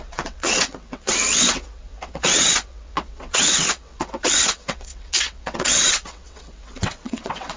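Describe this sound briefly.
Irregular clicks, knocks and scrapes of hard plastic parts and hand tools as a Miele canister vacuum's casing is taken apart.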